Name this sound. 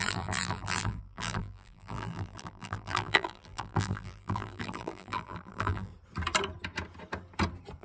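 ratchet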